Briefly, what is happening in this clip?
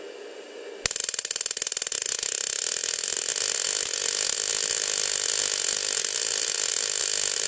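A homemade Tesla coil firing.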